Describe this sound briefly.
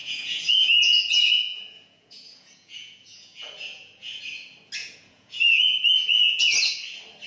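Caged sooty-headed bulbul (kutilang) singing.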